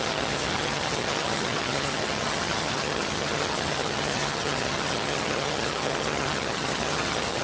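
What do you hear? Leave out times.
Steady rain falling during a thunderstorm, heard as a continuous, even hiss.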